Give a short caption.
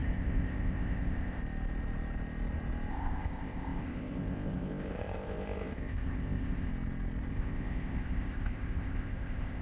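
Dirt bike being ridden, running steadily with strong low wind rumble on the microphone.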